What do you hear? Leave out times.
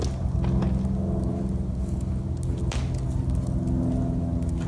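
Wood campfire crackling in a stone fire pit, with a few sharp pops.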